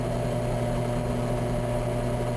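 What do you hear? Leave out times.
Drill press motor running steadily, spinning a plastic pinewood derby wheel in its chuck while a hand-held blade shaves the wheel thinner.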